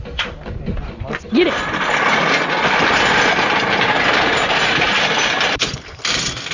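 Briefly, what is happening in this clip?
Repeated metal clanks and knocks as a steel engine hoist is handled onto a utility trailer.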